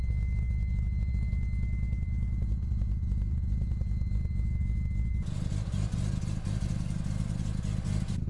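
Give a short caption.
Mazda RX-7 FD's twin-turbo 13B rotary engine idling steadily, its exhaust loud and low, the sound shifting abruptly a few times.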